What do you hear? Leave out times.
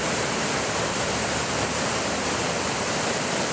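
Brown floodwater rushing over and cascading off a submerged concrete footbridge in a storm-swollen creek, a loud, steady rush of water.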